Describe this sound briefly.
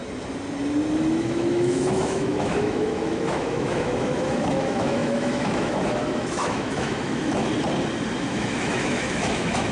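Toyama Chiho Railway 14760-series electric train pulling away, its motor whine rising in pitch as it gathers speed over the rumble and clatter of the wheels.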